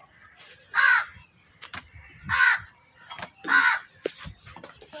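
A crow cawing three times, short calls roughly a second and a half apart.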